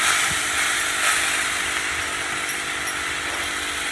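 Soft scraping of ground masala paste out of a mixer jar with a spoon into a clay pot, over a steady background hum with a faint hiss.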